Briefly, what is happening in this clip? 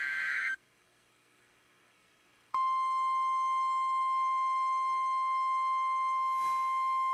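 NOAA Weather Radio Emergency Alert System signal for a tornado warning.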